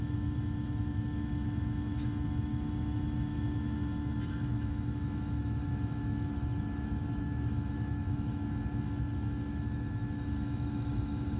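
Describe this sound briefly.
Cabin noise of a Boeing 737-800 in its climb after takeoff, heard from a window seat beside the CFM56-7B engine: a steady, loud rumble and rush with several thin whining engine tones that drift slowly lower in pitch.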